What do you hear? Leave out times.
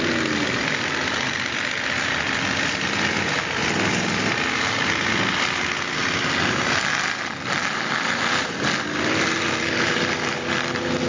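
Lifted four-wheel-drive mud-bog trucks' engines revving hard as they drive through a mud pit, the pitch climbing and falling again several times, with a steady hiss underneath.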